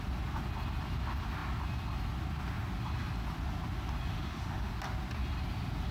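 Steady low background rumble with faint, scattered soft clicks, and one sharper click about four and a half seconds in.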